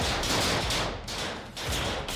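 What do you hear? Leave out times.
Handgun gunfire in a sustained barrage.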